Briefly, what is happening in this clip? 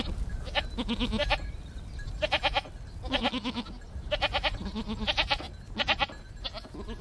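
A herd of goats bleating, many separate wavering, quavering calls one after another.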